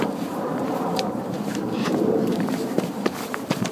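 Footsteps on rock as hikers walk down a trail: irregular steps with a few sharp clicks of shoes on stone.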